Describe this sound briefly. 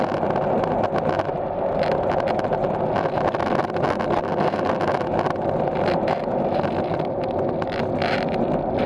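Skateboard wheels rolling over a smooth concrete garage floor, a steady, continuous rolling noise picked up close to the board.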